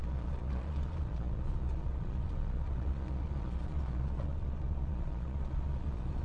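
Steady low drone of a fishing boat's engine running.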